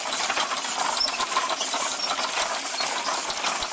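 Hand-cranked machine made entirely of wood running, its wooden gears and pegs clattering in a dense, steady stream of small clicks and knocks.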